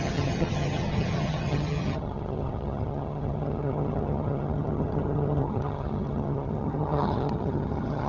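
A loud low rumble cuts off suddenly about two seconds in. It gives way to steady road and engine noise heard from inside a car. Near the end comes a short, steady horn-like tone that stops abruptly.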